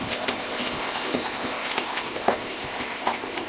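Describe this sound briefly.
Märklin HO-scale BR 74 model steam locomotive pulling its wagons around a small oval of track, wheels rattling and clicking over the rails.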